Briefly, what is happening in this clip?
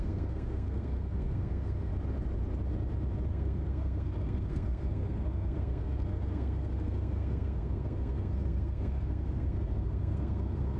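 Road noise inside a passenger van cruising on a highway: a loud, steady low rumble of engine and tyres.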